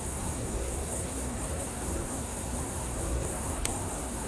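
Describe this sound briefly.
A steady, high-pitched chorus of insects, continuous and unchanging.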